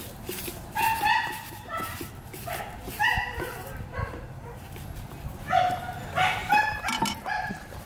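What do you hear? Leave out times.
An animal calling in short pitched cries, in three groups.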